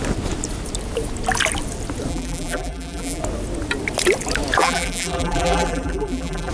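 Light splashing and dripping water as a small crucian carp is handled and let into a keepnet in shallow water, with small handling clicks and two short sharp sounds about three and a half and four and a half seconds in.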